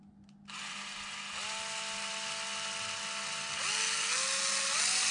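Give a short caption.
Cordless drill spinning a Traxxas X-Maxx cushdrive spur gear assembly mounted on a bolt, to check the gear for wobble.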